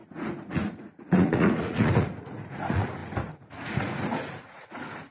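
Crumpled brown packing paper and cardboard rustling and crackling as a parcel is unpacked by hand, coming and going unevenly.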